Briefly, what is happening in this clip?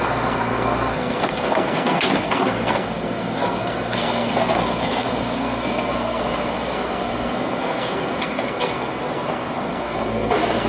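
Hydraulic excavator engine running while its demolition grab handles and crushes scrapped car wrecks.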